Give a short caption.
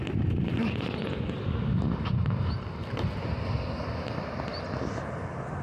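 Wind buffeting the phone's microphone, with scattered crackles and pops over a steady rush of noise.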